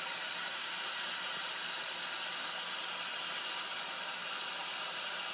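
Steady hiss of compressed air leaking out of a Ford 6.0 Powerstroke's high-pressure oil system at the base of the number 5 injector, the loudest leak point. This is the leak that keeps injection control pressure from building, the cause of the engine's no-start when hot.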